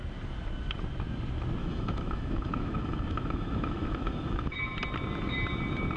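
O-scale model train running on three-rail track: a steady low rumble of wheels and motor with irregular clicks as the wheels cross rail joints. Faint steady tones join about four and a half seconds in.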